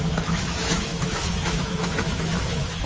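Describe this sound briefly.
Rain falling on a flooded street and water running over the pavement toward a leaf-clogged drain grate, with a low steady hum underneath and a few faint clicks.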